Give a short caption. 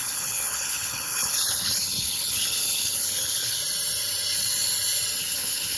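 Jeweller's oxy-fuel soldering torch hissing steadily as its flame heats the solder joints on a silver buckle.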